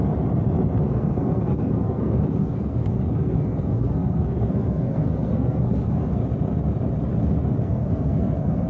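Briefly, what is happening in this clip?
Propane burner of a small stainless-steel melting furnace firing at full flame, a steady low rushing noise with a faint hum in it, heating a graphite crucible of aluminum cans.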